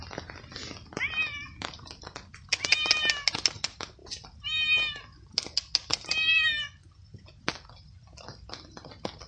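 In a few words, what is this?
cat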